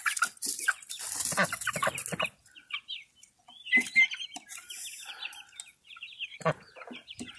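Chickens clucking and chirping softly, with a run of quick high chirps about three and a half seconds in.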